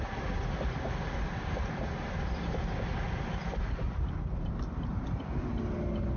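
Steady road and engine noise inside a truck's cab as it drives along a highway: a deep, even rumble of tyres and engine, with a few faint light clicks in the first half.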